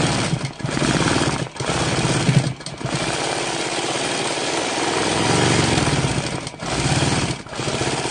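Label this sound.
quilting machine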